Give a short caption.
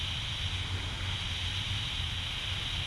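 Motorcycle riding at speed, heard as steady wind rush over the action camera's microphone with the engine's low drone underneath.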